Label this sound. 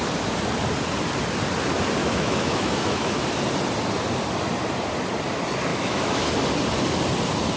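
surf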